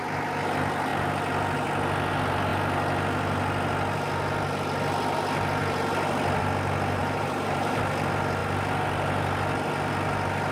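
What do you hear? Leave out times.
Farm tractor engine running steadily at a low, even idle.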